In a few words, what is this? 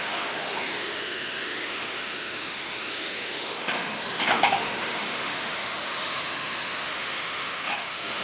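hiss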